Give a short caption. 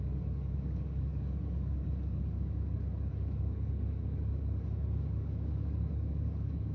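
Scania K400 coach's rear-mounted DC13 inline-six diesel running under way, heard from inside the coach.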